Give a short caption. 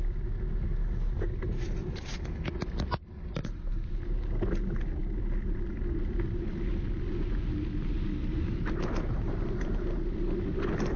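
Steady rush of wind and rolling tyre noise while a mountain bike is ridden at speed, with a few sharp clicks and knocks from the bike over bumps.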